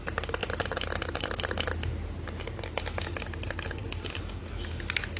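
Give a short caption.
Fingernails and fingertips tapping quickly on a hard perforated object as a string of light clicks.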